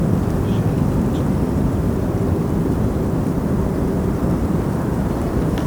berlin, plänterwald: spree - the city, the country & me: spree river bank
cracking ice of the frozen spree river, some joggers, dry leaves of a tree rustling in the wind, distant drone from the power station klingenberg
the city, the country & me: january 26, 2014